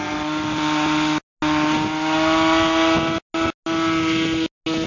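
Radio-controlled model airplane engine running at high, steady speed, its pitch rising slightly in the middle, with the sound cutting out briefly several times.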